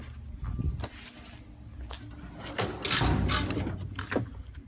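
Hand tools clanking and rattling as they are rummaged in an open metal toolbox drawer, with a few sharp metallic knocks and the loudest clank about three seconds in.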